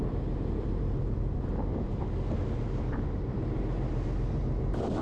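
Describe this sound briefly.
Fishing boat's engine running with a steady low rumble, with wind buffeting the microphone.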